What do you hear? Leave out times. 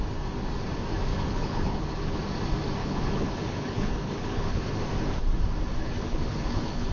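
Passenger train running along the track, heard from an open coach window: a loud, steady rumble of wheels on rails mixed with rushing air.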